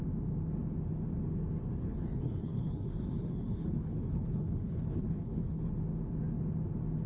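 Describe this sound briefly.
Airbus A350-900 cabin noise in flight: the steady low rumble of its Rolls-Royce Trent XWB engines and airflow, with a constant hum.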